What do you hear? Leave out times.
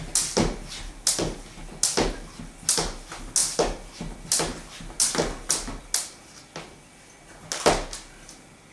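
Jump rope slapping the wooden floor with feet landing.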